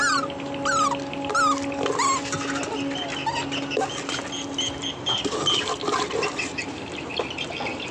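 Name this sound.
puppies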